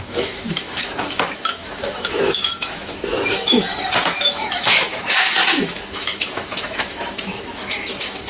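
Eating at the table: chopsticks and a spoon clicking and clinking against plates and glass cups, many short irregular knocks, with slurping and chewing of dumplings and soup.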